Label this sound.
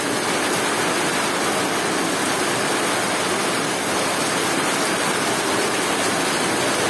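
rain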